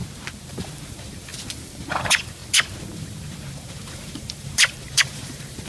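Two pairs of sharp mouth clicks, each pair about half a second apart, near the middle of the stretch: a person clucking to keep a loose horse trotting.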